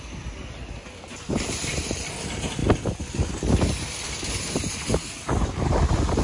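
Wind buffeting the microphone in irregular, loud gusts of low rumble.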